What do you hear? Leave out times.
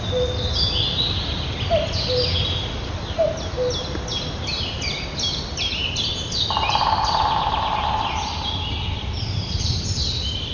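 Ambient field recording of many birds singing and chattering over a low, steady rumble.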